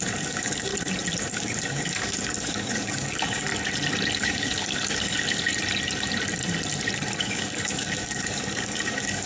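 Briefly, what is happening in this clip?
Aquarium water bubbling and trickling: a steady stream of small pops and splashes as air bubbles rise from an air stone and the filter turns the water over.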